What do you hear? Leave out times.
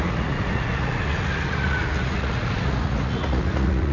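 2008 Yamaha R6's inline-four engine through an Akrapovic megaphone exhaust while riding, over constant wind and road noise. The engine holds a steady note for stretches, and its pitch falls several times as the throttle is rolled off.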